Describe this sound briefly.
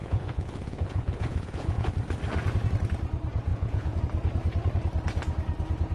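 Engine of a truck loaded with acacia logs working under load on a muddy uphill dirt track.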